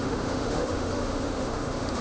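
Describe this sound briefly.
Kawasaki KLE 500's parallel-twin engine running steadily as the bike rides a rough gravel track, with wind and road noise rumbling underneath.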